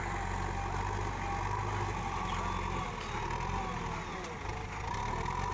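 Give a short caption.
JCB backhoe loader's diesel engine running under load, its revs rising and falling, as the front loader bucket pushes dry soil.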